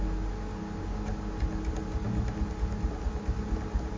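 A few faint computer keyboard key presses over a steady low hum.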